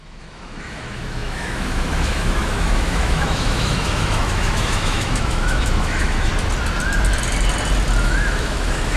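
Outdoor street ambience fading in from silence: a steady hum of road traffic with a low rumble, and a few short warbling tones in the second half.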